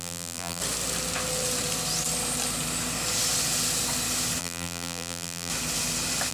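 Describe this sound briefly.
Heavy diesel engines of a hydraulic excavator and a dump truck running steadily while the excavator loads the truck.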